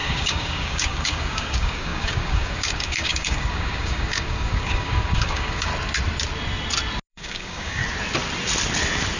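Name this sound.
spoon and pot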